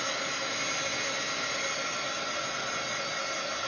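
Small handheld dryer blowing steadily, a constant airy rush with a thin steady whine, drying freshly applied chalk paste on a chalkboard.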